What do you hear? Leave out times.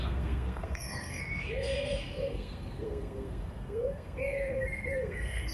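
Birds singing outdoors.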